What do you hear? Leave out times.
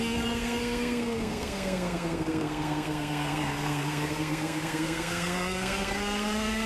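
125cc two-stroke racing kart engine at full race pace.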